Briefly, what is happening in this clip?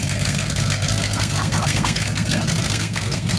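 Chrysler 318 small-block V8 with a 340 camshaft and Edelbrock 500 carburettor on a single-plane intake, on its first start after a rebuild.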